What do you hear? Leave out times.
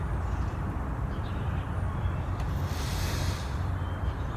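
Outdoor ambience: a steady low rumble, as of distant traffic, with faint bird chirps now and then.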